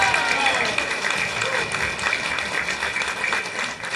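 Crowd applauding: a steady patter of many hands clapping, with faint voices mixed in near the start.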